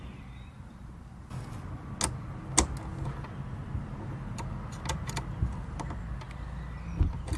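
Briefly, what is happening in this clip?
Irregular metallic clicks and taps of a small hand ratchet working the self-locking nuts off the tablet mount's bolts.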